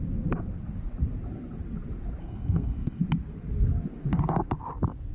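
Muffled underwater sound picked up by a camera in its housing: a low churning rumble of moving water with scattered clicks and knocks, and a brief brighter rush of noise about four seconds in.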